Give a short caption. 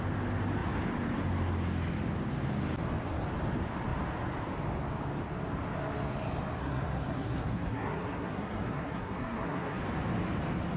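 Steady road-traffic noise with vehicle engines running.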